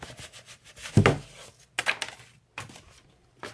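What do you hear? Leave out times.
Rustling, scraping and sliding of paper and cardboard as a vinyl LP is handled in its inner sleeve and record jacket.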